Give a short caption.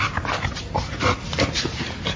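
American Bully dog panting close to the microphone in quick short breaths during play.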